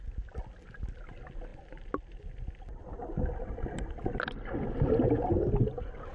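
Water sloshing and gurgling heard underwater, with a few sharp knocks, swelling about three seconds in into a louder churning rush of bubbles as a swimmer in boots climbs a boat's metal ladder. The sound cuts off abruptly near the end.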